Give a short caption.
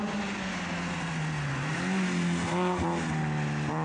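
Rally cars' engines revving hard as they pass at speed, the pitch climbing and dropping again with each gear change, with short bursts of tyre squeal. The sound breaks off abruptly a few times as one car's pass gives way to the next.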